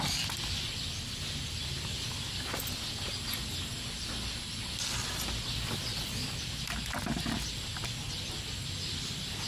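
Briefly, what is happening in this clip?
Scattered clicks and knocks from a handheld camera and clothing being handled.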